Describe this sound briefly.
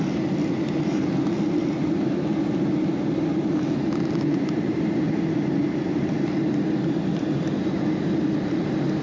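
Steady jet airliner cabin noise heard from a seat at the rear of the cabin: a constant low roar of engines and airflow that does not change.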